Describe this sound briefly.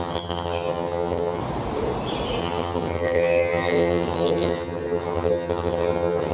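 Birds calling outdoors.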